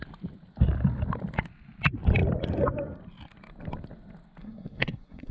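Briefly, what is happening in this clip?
Underwater sounds of a spearfisher handling a speared fish and his gear.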